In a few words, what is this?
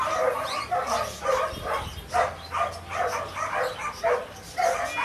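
dog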